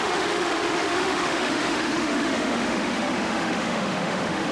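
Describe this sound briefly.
Jet airliner passing overhead.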